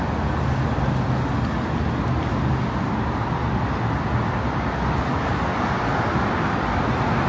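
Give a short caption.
Road traffic on a city boulevard: a steady wash of passing cars and tyre noise under a low engine hum.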